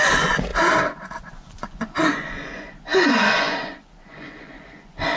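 A frightened woman breathing hard: about six shaky breaths and sighs, the longest one about two and a half seconds in voiced and falling in pitch, in the wake of a scare.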